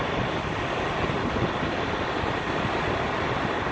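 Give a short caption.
Norfolk Southern double-stack intermodal train's container well cars rolling past on the main line: a steady rumble of steel wheels on rail, with a few brief knocks.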